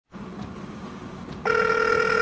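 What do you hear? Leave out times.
Telephone ringback tone heard down the line while a call is placed.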